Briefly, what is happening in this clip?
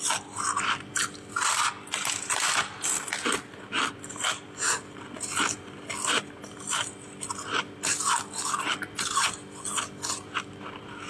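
Freezer frost being bitten and chewed.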